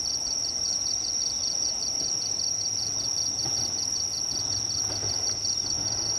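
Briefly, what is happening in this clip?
Night insects chirping.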